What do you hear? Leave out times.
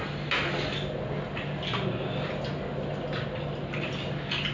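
People eating watery curd rice by hand from steel plates: wet squishing as fingers mix the rice, chewing smacks, and scattered clicks with the odd light clink of steel, over a steady low hum.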